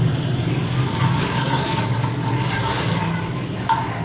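Ghee sizzling on a hot tawa as it is spooned on and spread, over a low steady hum. A single metal clink of the spoon against the tawa comes about three and a half seconds in.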